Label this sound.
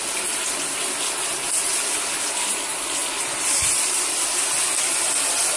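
shower spray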